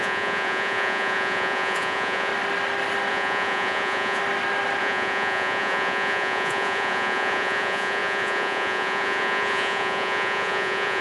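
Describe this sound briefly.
Steady hum of a ship's machinery, several constant tones over a noisy background, with a few faint ticks as wire is handled.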